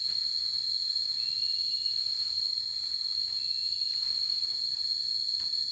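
Steady high-pitched drone of a jungle insect chorus, a continuous shrill tone with a few faint knocks underneath.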